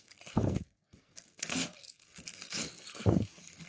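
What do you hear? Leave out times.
Clear plastic packing tape being peeled and ripped off a cardboard carton in several rasping tears, with two dull thumps from the box or phone being handled.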